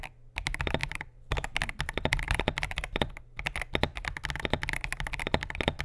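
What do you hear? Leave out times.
Continuous typing on an FL·ESPORTS CMK75 mechanical keyboard with FL.CMMK Glacier Pink switches, a polycarbonate plate, gasket mount and PBT double-shot FSA-profile keycaps.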